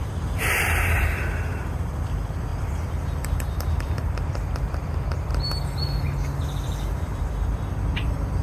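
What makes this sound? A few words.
ambience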